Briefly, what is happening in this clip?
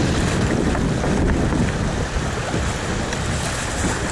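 River water rushing over a shallow, rocky rapid around a moving whitewater kayak, with wind buffeting the microphone. There are a few paddle splashes and knocks.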